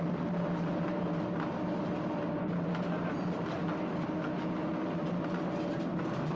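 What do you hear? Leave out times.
Bus engine running steadily under way, heard from inside the bus near the front.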